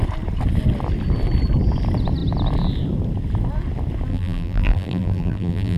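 Steady low wind rumble on the microphone, with water lapping around an inflatable kayak on a lake.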